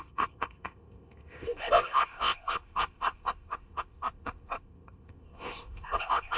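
A man laughing hard in three long fits of quick ha-ha bursts, about four or five a second.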